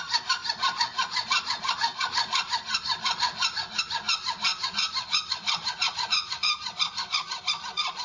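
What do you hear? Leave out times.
Hacksaw cutting a slab of G10 fibreglass laminate clamped in a vise, in fast, even back-and-forth strokes that are loud.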